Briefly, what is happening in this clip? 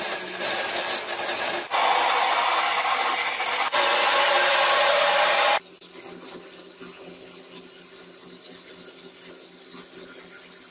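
Machine tools cutting steel: a lathe driving a drill bit into a steel bar, and an end mill cutting into a steel piece, each running steadily with a mechanical whine.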